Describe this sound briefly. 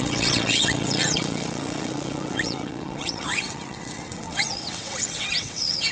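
A troop of long-tailed macaques giving repeated shrill chirps and squeals while squabbling over food. Road traffic rises and fades several times underneath.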